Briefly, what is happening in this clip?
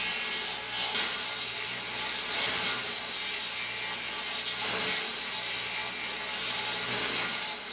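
Vintage Atlas table saw running, its blade cutting through a 2x4 over and over, the motor's steady hum under the loud hiss of the cuts.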